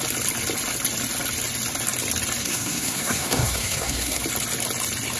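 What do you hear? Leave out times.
Electrolux Perfect Wash Turbo LT12F top-load washing machine recirculating rinse water.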